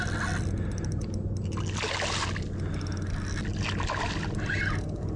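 A hooked snook thrashing at the surface on a topwater plug, splashing in short bursts about one and a half seconds in and again just after three and a half seconds in.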